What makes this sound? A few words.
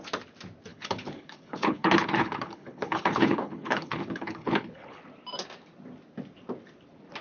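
fish flapping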